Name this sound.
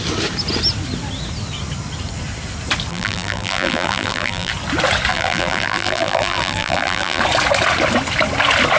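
water splashing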